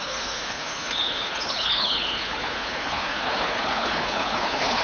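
1958 Krupp fireless steam locomotive moving slowly, with a steady hiss of steam that grows louder towards the end. A few short high chirps come in over it between about half a second and two seconds in.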